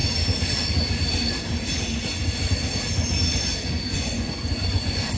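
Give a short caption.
Mark 4 passenger coaches of an InterCity 225 train rolling past, their steel wheels rumbling on the rails with a steady high-pitched wheel squeal over the top.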